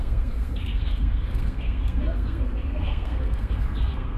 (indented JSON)
{
  "title": "Yangpu Park, Shanghai - Sitting in the square",
  "date": "2013-11-26 12:04:00",
  "description": "Sitting in the square, A group of people who are eating and playing cards, Binaural recording, Zoom H6+ Soundman OKM II",
  "latitude": "31.28",
  "longitude": "121.53",
  "altitude": "3",
  "timezone": "Asia/Shanghai"
}